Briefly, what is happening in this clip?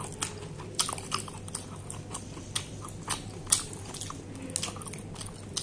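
A person chewing and biting crisp fried bitter gourd (karela fries) with rice, eaten by hand close to the microphone. Many short crunches and mouth clicks come at an irregular pace.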